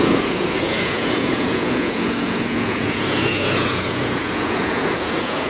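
Road traffic passing close by on a city street: a motorcycle goes by at the start, then a steady mix of engine hum and tyre noise.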